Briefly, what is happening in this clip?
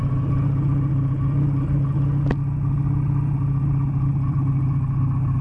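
Harley-Davidson V-twin motorcycle engine running steadily while the bike rides a dirt road, heard from on the bike.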